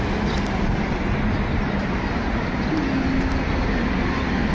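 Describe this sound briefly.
Steady road traffic noise from nearby city streets, with a gusty low rumble of wind on the microphone.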